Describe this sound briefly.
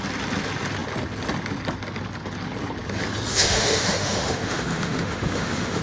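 Heavy rain heard faintly through window glass: a low, steady hiss.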